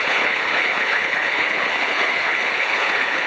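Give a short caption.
Piper PA-12 Super Cruiser in flight: the steady rushing drone of its engine, propeller and airflow heard in the small cabin, with a faint steady high whine.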